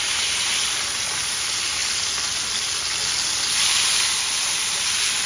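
Large pieces of beef searing in a hot frying pan: a steady sizzle, swelling a little about three and a half seconds in. The meat is being browned all over before it is braised.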